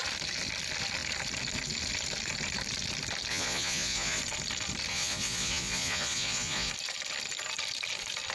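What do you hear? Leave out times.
Chicken kebabs frying in hot oil: a steady sizzling hiss.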